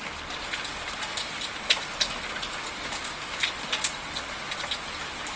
Rain during the night ambiance.